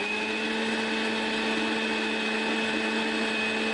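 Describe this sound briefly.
A 750-watt Sahara mixer grinder runs at speed, dry-grinding chickpeas into gram flour in its small steel jar, with a steady high motor whine.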